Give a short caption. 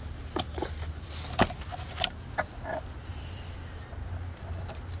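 Pliers and hand tools clicking and clinking against metal parts of an outboard motor's carburetor linkage as the carburetor is taken off, in irregular single clicks, over a low steady hum.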